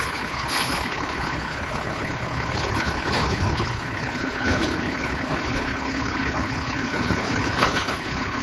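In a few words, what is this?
garbage truck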